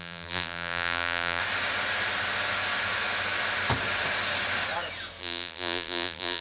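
Pneumatic tire-changing machine: a low hum stops with a click about half a second in, then a steady hiss of compressed air runs for about four and a half seconds before dying away into a few short, irregular sounds.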